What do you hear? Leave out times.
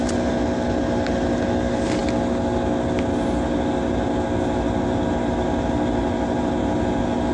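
Steady electrical or fan hum made of several steady tones.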